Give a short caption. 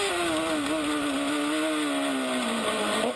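Kart cross racing buggy's engine heard from the cockpit under race load, its revs rising and falling constantly through the gears and corners.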